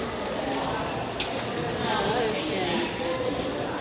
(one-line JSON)
{"title": "Boone, NC, USA - Mall Talk", "date": "2015-09-25 03:44:00", "description": "recording in boone mall", "latitude": "36.20", "longitude": "-81.67", "altitude": "956", "timezone": "America/New_York"}